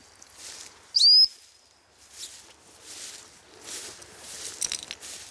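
Footsteps rustling through a field crop at a steady walking pace, about one step every three-quarters of a second, with a few sharp snaps near the end. A loud, short whistle rising in pitch sounds about half a second in, after a brief high chirp at the very start.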